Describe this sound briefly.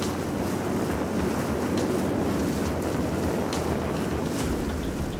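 Speedboat outboard motor running steadily under way, with wind buffeting the microphone.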